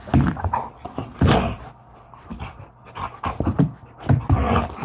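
Siberian husky making a series of short, irregular vocal sounds close to the microphone.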